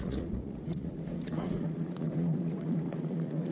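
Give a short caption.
Wind rustling on the microphone out on open water, with scattered small clicks and knocks from the rod and line being handled in the kayak.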